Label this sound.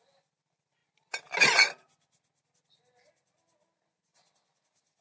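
rubbing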